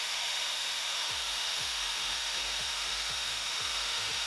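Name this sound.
power saw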